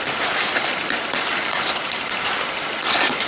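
Stack of Topps Match Attax trading cards being flicked through by hand, one card slid behind the next: soft slides and light clicks of card against card at uneven moments, with the sharpest ticks in the second half.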